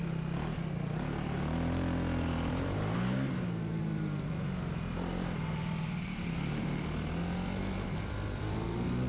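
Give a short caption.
Racing kart engine driving through a cone slalom, heard close up from on board. It holds a steady pitch for long stretches.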